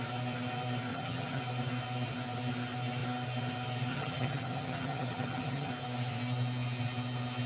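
Desktop CNC 3018 Pro router's 775 spindle motor running steadily while its end mill engraves lettering into a clear plastic sheet: a steady hum with a haze of hiss.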